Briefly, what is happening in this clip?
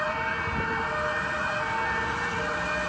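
Fire engine sirens on an emergency run.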